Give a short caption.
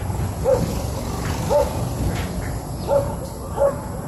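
A dog barking: about five short, irregularly spaced barks over a low, steady background noise.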